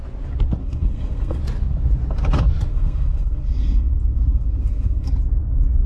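Pickup truck engine and road rumble heard from inside the cab, with a few clicks and rattles and one sharper knock partway through. The rumble grows louder near the end.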